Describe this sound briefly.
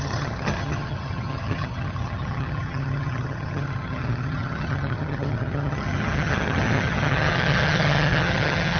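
Diesel engines of a JCB 3DX backhoe loader and a Mahindra 475 DI tractor running steadily.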